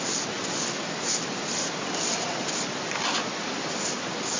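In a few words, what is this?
paintbrush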